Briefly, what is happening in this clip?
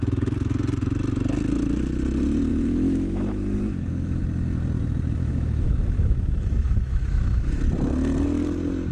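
KTM 350 SX-F motocross bike's single-cylinder four-stroke engine under way on a dirt track, revving up and dropping back again and again as the throttle opens and closes.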